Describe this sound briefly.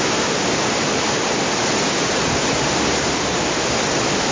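Steady rushing of a waterfall and fast river current, a loud, even wash of water noise with no breaks.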